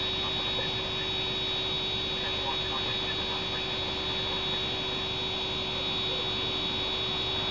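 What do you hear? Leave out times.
Steady electrical hum with a high, thin whine over it, holding at one pitch.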